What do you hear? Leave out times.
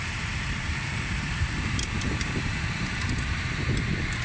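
John Deere tractor's diesel engine running under load while pulling and driving a Struik Varix 3000 bed former that shapes the soil into beds, a steady continuous mechanical rumble.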